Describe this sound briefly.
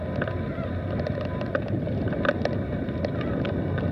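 Mountain bike rolling over a dirt forest trail: steady tyre noise with frequent small clicks and rattles from the bike.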